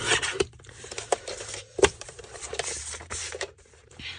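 Paper being handled and worked: bursts of rustling and scraping, with a sharp click about two seconds in.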